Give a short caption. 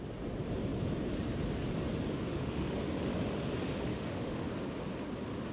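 Steady noise of surf washing up the beach, mixed with low wind rumble on the microphone.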